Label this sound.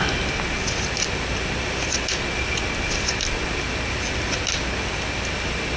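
trading cards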